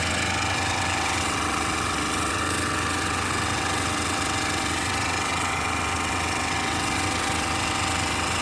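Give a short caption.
A 2000-watt Chinese portable generator's small single-cylinder petrol engine running steadily at close range, making a noise that its owner finds strange.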